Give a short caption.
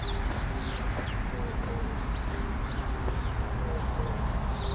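Outdoor ambience of small birds chirping now and then, over a steady high insect drone and a low rumble.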